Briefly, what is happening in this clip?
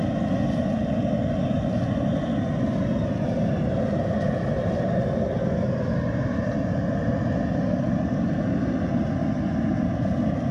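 Steady, loud roar of a propane jet burner, even in level with a deep rumble underneath.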